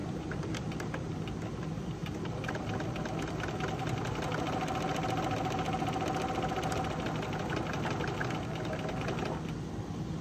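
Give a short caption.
Domestic electric sewing machine stitching a quarter-inch seam around a small fabric patch pocket, running in long stretches with short pauses.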